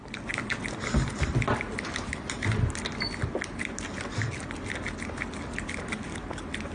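A small white dog lapping a drink from a glass: quick, repeated wet licking clicks, several a second.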